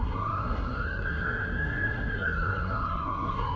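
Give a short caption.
Emergency vehicle siren on a slow wail.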